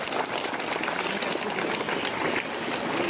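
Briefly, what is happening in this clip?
Large crowd of schoolchildren applauding, many hands clapping at once.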